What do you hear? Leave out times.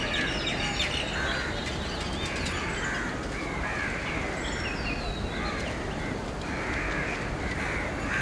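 Birds calling and chirping over a faint, low, steady rumble from a slowly approaching diesel locomotive.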